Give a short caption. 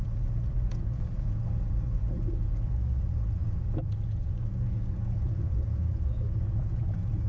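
Steady low rumble of a fishing boat's running outboard motor, with wind buffeting the microphone, and a few faint ticks on top.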